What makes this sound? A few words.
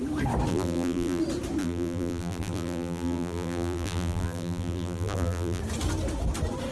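pigeon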